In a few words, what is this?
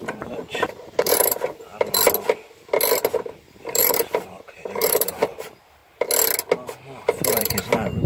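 ratchet wrench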